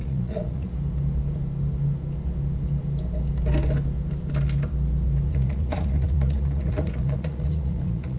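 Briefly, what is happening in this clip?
Wet squelches and scattered soft clicks as hands pull apart a raw squid's tentacles and body in a stainless-steel sink.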